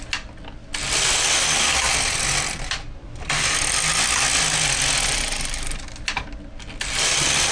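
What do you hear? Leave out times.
Carriage of a Silver Reed LK 150 plastic-bed knitting machine pushed back and forth across the needle bed, knitting rows of waste yarn.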